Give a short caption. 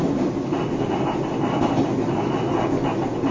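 Electric train running at speed, heard from inside the cab: the steady hum of its traction motors over the rumble of wheels on the rails, with scattered clicks from the track.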